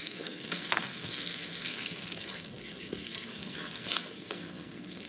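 Hands in disposable plastic gloves peeling cooked crayfish: irregular crinkling of the plastic and small cracks of the shells.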